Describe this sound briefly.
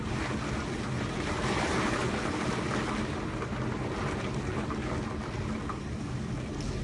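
Rough sea: steady noise of waves and surf with wind buffeting the microphone, swelling a little at times.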